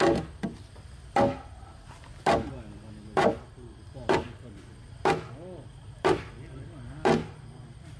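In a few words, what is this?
wood chopping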